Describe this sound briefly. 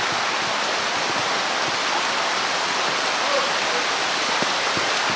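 Heavy rain falling on the water of a pool, a steady hiss.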